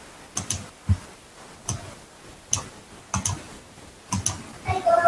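Computer mouse clicking, faint: about ten sharp clicks at irregular intervals, several in quick pairs. A brief voice sound comes in near the end.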